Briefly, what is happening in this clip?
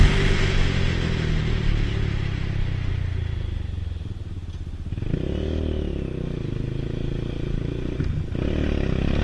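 Lexmoto Tempest GT 125's single-cylinder four-stroke engine under way, its pitch climbing through each gear and dropping back at the shifts, several times over.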